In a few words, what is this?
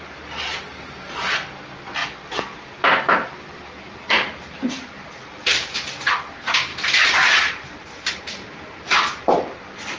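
scraping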